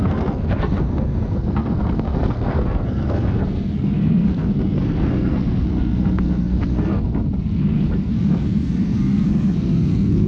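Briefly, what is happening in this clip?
Sport-bike engine running under way with wind rushing over the camera.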